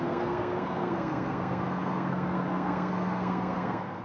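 Steady mechanical rumble with a low hum that shifts down in pitch about a second in, fading out quickly near the end.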